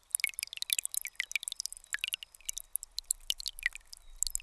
Soundscapes > Nature
Tiny Marble Stream not Dense Water
river, stream, Water, waterstream, creek